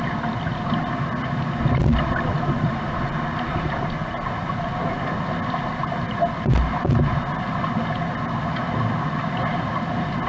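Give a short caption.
Swimming-pool water heard underwater.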